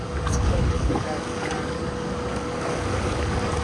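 Steady low rumble of wind and boat noise at sea, with a faint steady hum and a couple of faint clicks.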